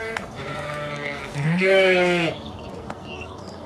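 Sheep bleating: two calls in the first second and a half, then a louder, wavering bleat about two seconds in.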